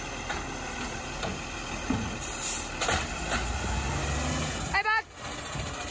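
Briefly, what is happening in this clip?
Side-loader garbage truck's diesel engine running as it stops and starts along the kerb collecting wheelie bins, with its hydraulic lifting arm working.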